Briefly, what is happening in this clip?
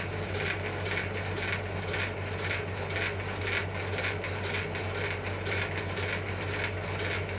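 Small electric motor driving the crank-and-linkage mechanism of an oscillating-foil test rig, which flaps and pitches a plastic foil.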